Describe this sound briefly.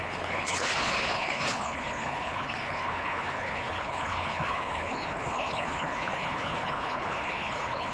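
Open-air ambience with faint bird chirps and two brief knocks.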